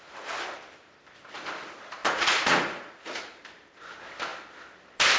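Rustling and handling of a cloth bag being unpacked on a table, in irregular bursts, with louder rustles about halfway through and one short, loudest noise near the end.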